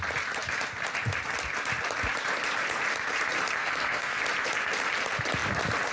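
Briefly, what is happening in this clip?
Audience and panelists applauding.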